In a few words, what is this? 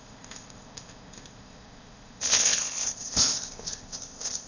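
plastic bag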